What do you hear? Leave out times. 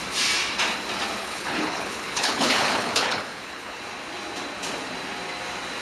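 Sawmill line machinery running: belt conveyors and chain-driven roller tables make a steady mechanical rumble, broken by several louder clatters of sawn wooden boards knocking along the line.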